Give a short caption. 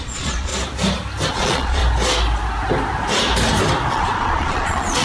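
A Stanley knife cutting the paper backing of a sheet of plasterboard along a scored line, heard as a series of short irregular scraping strokes and knocks as the board is handled and folded along the cut.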